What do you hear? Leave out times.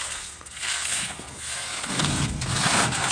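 Slalom skis scraping and hissing on firm spring snow through a series of quick turns.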